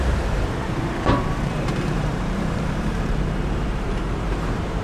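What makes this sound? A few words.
knife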